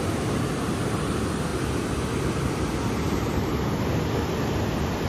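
Waterfall on the Pliva river: water pouring down in a steady, even rushing noise that stays level throughout.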